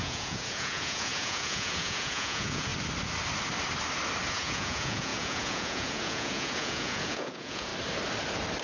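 A large mass of burning safety matches: a loud, steady rush of flame. A sharp crack comes about seven seconds in, and the sound briefly drops after it.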